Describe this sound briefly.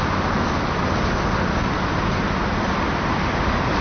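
Steady rushing outdoor background noise, heaviest at the low end, with no distinct events.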